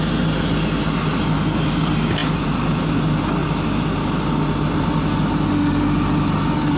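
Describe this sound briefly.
JCB 3DX backhoe loader's diesel engine running steadily while the backhoe digs soil.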